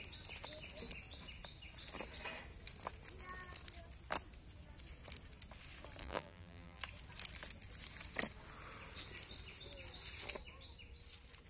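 Irregular, sharp rustling and crackling of a cast net with small fish in it being handled over dry leaves and twigs on bare ground.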